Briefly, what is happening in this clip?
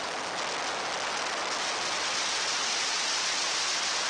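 Loud, steady wind rush buffeting the microphone of a camera on a motorcycle riding at speed, with road noise and little or no engine note showing through.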